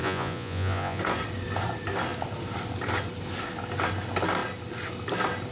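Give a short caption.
Wooden spatula stirring chopped okra in a nonstick frying pan.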